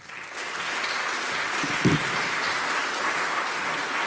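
Audience applauding, swelling over the first second and then holding steady, with a single short thump about two seconds in.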